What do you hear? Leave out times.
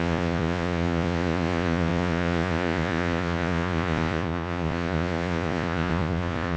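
Heavy wind buffeting on the microphone from riding a Super73 Z1 electric bike at close to 40 mph, with road rumble underneath.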